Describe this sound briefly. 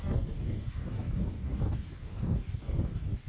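Wind buffeting the microphone, a loud low rumble that rises and falls in uneven gusts.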